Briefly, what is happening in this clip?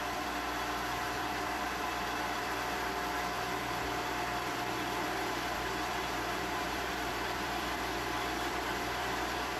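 1954 Shopsmith in drill-press mode running steadily, a constant motor hum with a steady whine, while its Forstner bit bores repeated holes into a solid wooden bass body.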